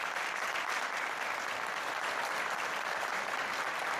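Audience applauding steadily: many people clapping at once, a dense, even patter of hand claps.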